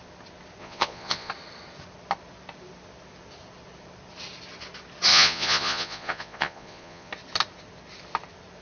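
A comic book's paper page rustling as it is turned by hand, about five seconds in, trailing off over about a second. A few light ticks come before and after.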